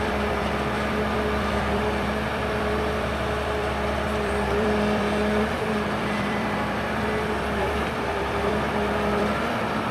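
Ecolog 574E forwarder's diesel engine running steadily at working revs while its hydraulic crane swings, the pitch wavering slightly a couple of times past the middle.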